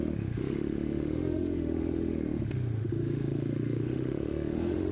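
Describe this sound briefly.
Apollo RFZ 125cc pit bike's single-cylinder four-stroke engine running under load close to the microphone, its revs rising and falling with the throttle. The bike rattles and knocks as it rides over the rocky trail.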